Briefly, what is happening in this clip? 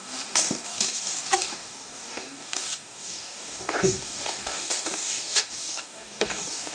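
Hard plastic parts of a Buzz LB3000 electric leaf blower and vacuum being handled and fitted together: scattered clicks, knocks and scrapes.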